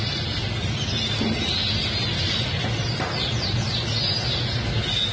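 Caged songbirds chirping and calling, with a quick run of falling notes about three seconds in and a single sharp click just before, over a steady low hum.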